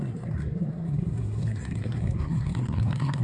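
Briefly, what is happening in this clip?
Whey from curdled milk poured from a metal pot onto a muslin cloth over a bowl, a steady splashing pour.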